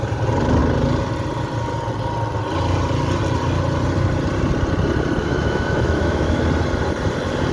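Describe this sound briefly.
Motorcycle engine running steadily while riding along a dirt road, its pitch rising and falling a little with the throttle.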